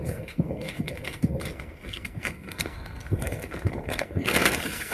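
A small child's sandalled footsteps tapping on tarmac as he walks, then a crisp packet crinkling in his hand near the end.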